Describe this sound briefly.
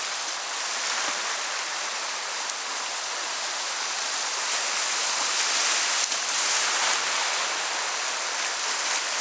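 Fast whitewater river rushing over rocky rapids, heard from water level in a kayak: a steady, loud hiss of flowing water.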